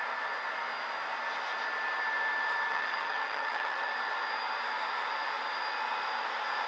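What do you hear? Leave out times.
Model freight train running up a grade on the layout.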